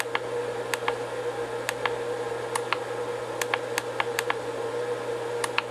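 Push buttons on a Huanyang VFD's front keypad clicking under a fingertip, a quick irregular run of presses, many heard as close double clicks, while the parameter number is stepped down. A steady hum runs underneath.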